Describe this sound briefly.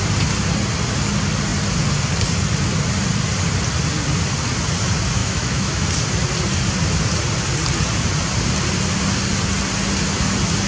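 Steady outdoor background noise: an even hiss with a low rumble underneath, holding level throughout with no distinct calls or knocks.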